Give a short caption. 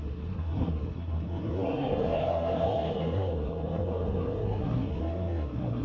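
Honda CB650R's inline-four engine under way, revving up and down again and again as the rider works the throttle, the pitch rising and falling repeatedly over a steady low drone.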